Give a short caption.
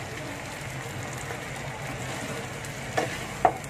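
Mee goreng noodles sizzling in a wok as they are tossed and mixed with two wooden spatulas: a steady frying hiss with half a dozen sharp knocks of the spatulas against the pan.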